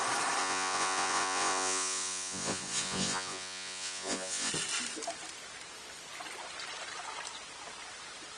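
Gas camping-stove burner hissing steadily under a metal kettle, cutting off abruptly about one and a half seconds in as it is turned off. Then hot water is poured from the kettle into a mug, a trickle with clinks and a sliding pitch.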